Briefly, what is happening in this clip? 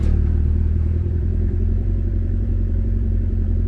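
Cold start of a 1995 Mitsubishi Pajero Mini VR-I's turbocharged four-cylinder engine.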